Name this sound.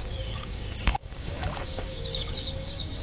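cast net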